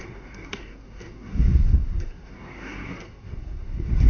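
Car creeping along a bumpy dirt track, heard from inside the cabin through a dashcam's microphone: a steady low background with two bouts of low rumbling, one about one and a half seconds in and one building near the end.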